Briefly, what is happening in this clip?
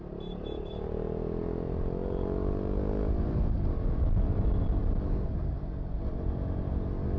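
KTM RC 200's single-cylinder engine pulling away and accelerating through the gears. Its pitch climbs several times as it revs up and shifts, over a low rumble of wind and road noise.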